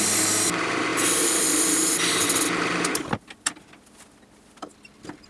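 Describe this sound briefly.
Wood lathe spinning an apple wood blank while a hand-held turning tool cuts into it: a steady machine hum with scraping and rapid chattering ticks.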